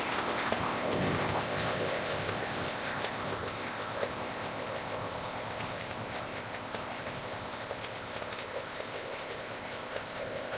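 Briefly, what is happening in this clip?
H0-scale model trains running on a layout: a steady rolling rumble of the wheels on the track, with motor noise and a little clatter.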